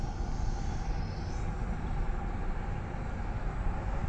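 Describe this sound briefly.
Freight train's tank cars rolling past on the rails in a steady low rumble.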